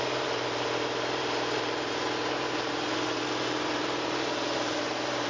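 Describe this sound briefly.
International 4186 four-wheel-drive tractor's turbocharged IH DT-436 diesel running steadily under load while pulling a field cultivator.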